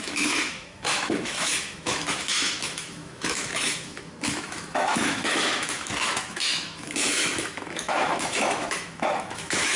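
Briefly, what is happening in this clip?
Cowboy boots stomping on model train houses and treading the broken pieces, crunching and cracking them underfoot in irregular bursts.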